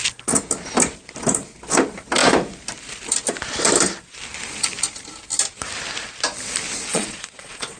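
Scattered light knocks, clicks and rustles of handling at a metal equipment rack, the loudest around the middle, as a hand tool is fetched and the rack's panels are worked on.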